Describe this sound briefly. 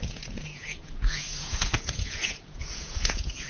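Close-miked ASMR trigger sounds: dense, irregular crackling and rustling, with many small sharp clicks.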